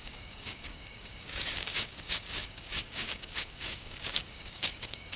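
A crab-eating raccoon rustling and nosing right at the camera trap: a quick run of short, sharp scratchy clicks close to the microphone, starting about a second in, bunched in the middle, with a few more near the end.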